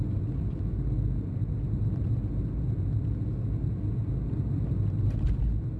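Steady low rumble of a moving vehicle on an open road: wind and road noise, with no engine note standing out.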